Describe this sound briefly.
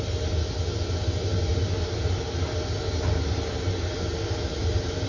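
Steady rumble and hum of a Metro-North M7 electric railcar, heard from inside its small restroom.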